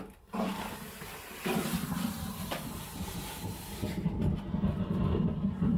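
A septic-pumping vacuum hose sucking sludge out of a septic tank. It makes a loud hissing rush of air and muck, turning to a lower, uneven gurgle in the second half.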